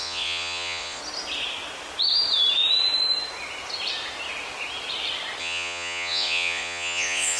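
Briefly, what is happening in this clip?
Wild birds calling and chirping, short high whistled notes and hooked phrases overlapping.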